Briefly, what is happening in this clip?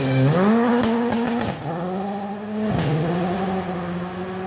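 Rally car engine on a gravel stage, accelerating hard as it approaches and passes.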